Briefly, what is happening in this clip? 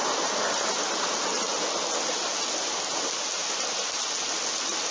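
Steady heavy rain hissing on surfaces.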